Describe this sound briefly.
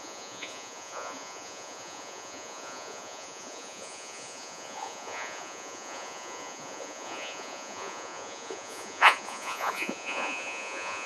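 Steady high-pitched insect drone.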